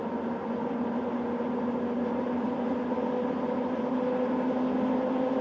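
Cooling fans of an Applied Biosystems GeneAmp PCR System 9700 thermal cycler running hard, a steady whirring hum with a low held tone, growing a little louder. The fans are actively chilling the sample block below room temperature toward its 15 °C hold.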